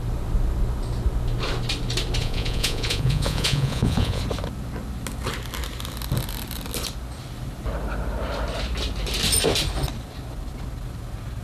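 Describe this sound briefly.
Unboxing an iPhone 13 Pro Max by hand: scattered light taps and clicks and rustling of the box and wrapping.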